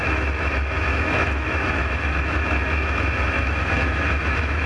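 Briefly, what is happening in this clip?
Ultralight aircraft in flight: a loud, steady drone of engine and propeller with rushing air, heard from inside the open-sided cockpit.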